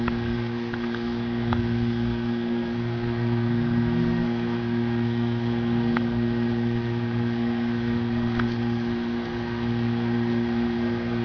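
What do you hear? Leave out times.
A steady machine hum, its lowest note coming and going.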